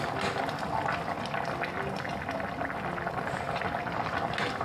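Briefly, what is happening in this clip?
Chicken adobo sauce boiling steadily in a pot while a plastic ladle stirs it, with a sharp click now and then; the sauce is being cooked down to thicken.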